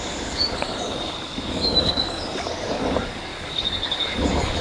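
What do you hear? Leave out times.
Small birds chirping and trilling in short repeated phrases over a steady low rumble of wind on the microphone, with a few sharp knocks and rustles from tackle being handled.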